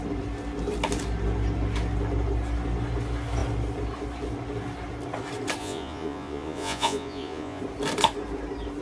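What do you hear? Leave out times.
Small kitchen knife cutting onion and tomato on a round wooden chopping board: scattered sharp clicks and knocks of the blade on the board, irregularly spaced.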